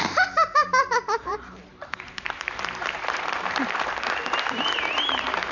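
A child's laugh, a quick run of about half a dozen notes falling in pitch, then, from about one and a half seconds in, a studio audience clapping and cheering, with a long high note rising over the applause near the middle.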